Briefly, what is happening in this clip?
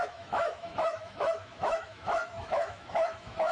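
A cat yowling: three long wails that rise and fall.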